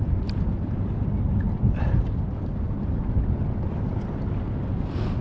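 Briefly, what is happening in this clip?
Wind rumbling steadily on an action camera's microphone on open water.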